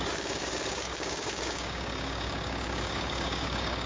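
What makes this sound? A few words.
truck engine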